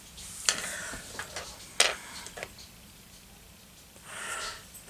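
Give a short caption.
Light handling of makeup tools and an eyeshadow palette: a few sharp clicks and taps.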